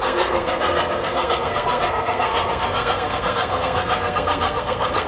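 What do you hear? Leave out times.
O gauge model train rolling past on three-rail track: the cars' wheels click and rumble while the steam locomotives' hiss fades as they pull away.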